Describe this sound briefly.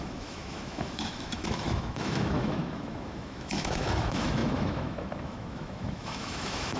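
Aerial fireworks shells bursting one after another at irregular intervals: sharp bangs with a low rolling rumble between them.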